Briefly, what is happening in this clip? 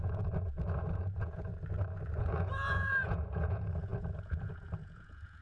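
Heavy rumble of wind and movement on a body-mounted camera's microphone as the player moves across a paintball field, with scattered sharp pops of paintball markers firing.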